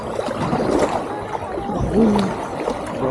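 Kayak paddling on calm water: paddle blades dipping and water splashing and trickling around the hull.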